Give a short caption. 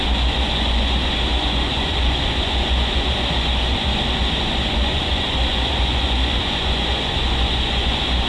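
Steady, loud rush of high-speed air through an indoor skydiving wind tunnel, heard from inside the flight chamber, with a deep rumble underneath.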